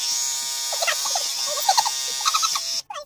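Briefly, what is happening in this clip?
Electric beard trimmer buzzing steadily in sped-up playback.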